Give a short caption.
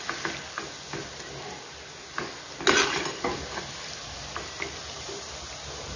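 Shankarpali dough pieces sizzling as they deep-fry in hot oil, while a metal slotted spoon stirs them, clinking and scraping against the metal pan.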